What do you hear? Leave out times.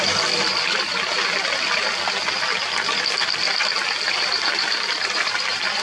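Steady rain: a dense hiss with many small drop impacts.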